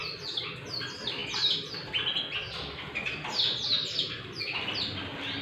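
Many caged birds chirping together: a dense, overlapping chatter of short high chirps that carries on throughout.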